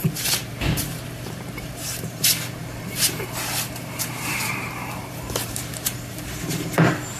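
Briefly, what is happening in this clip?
Game cards being handled on a tabletop: scattered soft taps and slides of cards.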